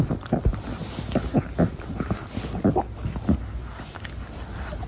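Pug puppy making a quick series of short, quiet grunts and snuffles while play-biting a hand; most come in the first three and a half seconds, with fewer near the end.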